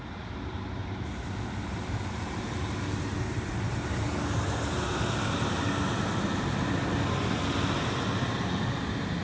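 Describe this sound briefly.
Class 150 Sprinter diesel multiple unit approaching along the platform line.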